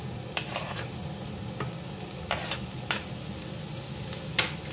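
Chopped vegetables sizzling gently in oil in a frying pan, with a handful of short scrapes and knocks as chopped leek and green pepper are tipped in from a cutting board and stirred with a silicone spatula. A steady low hum runs underneath.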